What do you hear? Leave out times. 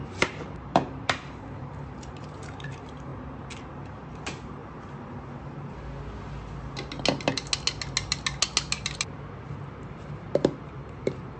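Ceramic knife slicing a zucchini on a bamboo cutting board.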